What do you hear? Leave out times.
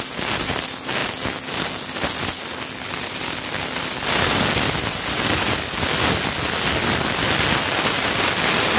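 Pressure washer jet spraying wet concrete: a steady hiss of high-pressure water striking the deck's surface.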